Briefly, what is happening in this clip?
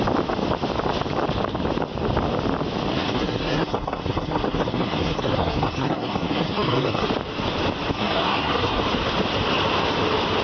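Passenger train running noise heard from an open carriage window.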